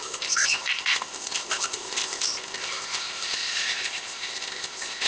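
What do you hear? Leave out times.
Homemade drill press boring into a steel plate with a twist drill bit: a faint motor hum that wavers in pitch under the feed, with scattered clicks and scrapes from the cutting.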